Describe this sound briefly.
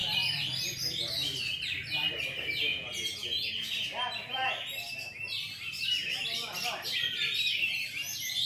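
Many caged songbirds singing at once, a dense, unbroken chorus of overlapping rapid chirps and trills.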